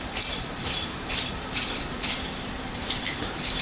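Brass lamp fitting scraping and clicking against a glazed ceramic lamp base as the base is turned to screw the fitting in: a string of small, irregular clicks and rubs.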